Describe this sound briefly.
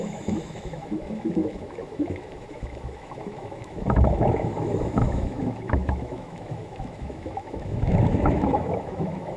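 Scuba diver breathing through a regulator underwater.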